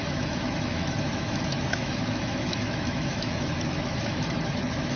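Cubes of smoked pork back fat (slana) frying in a pot, sizzling with fine crackles as the fat starts to render, over a steady low hum.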